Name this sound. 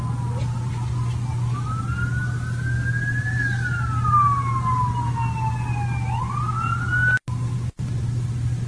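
siren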